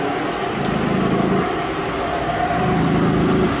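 Jackhammer working next door, heard from inside the house as a muffled, steady mechanical rumble that swells twice.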